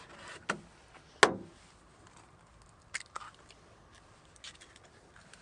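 An egg cracked against the rim of a plastic mixing bowl: one sharp crack about a second in, with a few quieter clicks and taps before and after.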